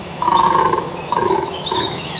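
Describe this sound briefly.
Fallow deer bucks calling in the rut.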